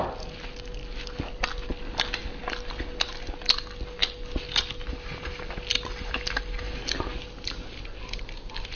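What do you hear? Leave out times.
Crisp crackles and crunches of deep-fried skewered small birds being handled, torn apart and bitten, picked up close by a clip-on microphone. A faint steady hum runs underneath.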